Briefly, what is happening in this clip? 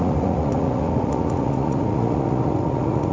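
2010 Gillig BRT 30-foot transit bus heard from inside, cruising at highway speed: a steady engine and drivetrain drone with a few whining tones that drift slowly in pitch, and light clicks and rattles throughout.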